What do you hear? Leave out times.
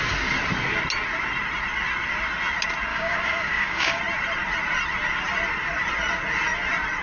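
A large flock of geese calling, a dense, continuous honking chorus. Scattered single sharp clicks run through it.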